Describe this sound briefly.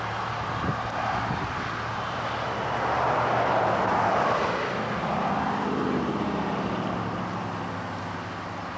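Road traffic: several vehicles pass one after another, each swelling and fading, over a steady low engine hum.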